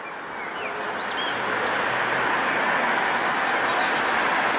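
Peppercorn A1 Pacific steam locomotive 60163 Tornado approaching with its train of coaches: a rushing rumble that grows louder over the first two seconds or so, then holds steady. A few faint bird chirps come in the first second or two.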